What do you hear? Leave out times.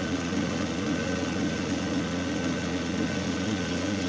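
Single-phase capacitor-run induction motor running steadily at about 1,440 rpm under light load, driving a coupled loading machine. It gives a steady electrical hum with a strong low tone and fainter higher tones above it, with no change in speed or pitch.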